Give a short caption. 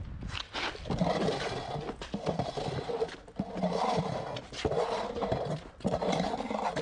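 Footsteps on concrete paving stones while plastic traffic cones are set down over drain covers.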